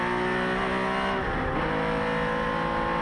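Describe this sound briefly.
Porsche 911 RSR's flat-six race engine heard from inside the cockpit at racing speed.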